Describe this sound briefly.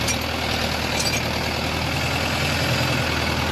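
Mahindra Yuvo tractor's diesel engine running steadily while the tractor is driven along, with a few light clicks.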